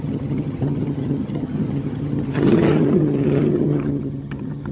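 Motorcycle engines running with a low rumble, then revved hard about two and a half seconds in before easing back.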